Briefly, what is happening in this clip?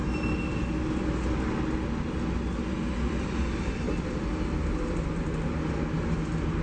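Cummins C Gas Plus 8.3-litre natural-gas engine of a Neoplan AN440LF transit bus, heard from inside the cabin, running under load with its tone rising and dropping as the Allison five-speed automatic shifts.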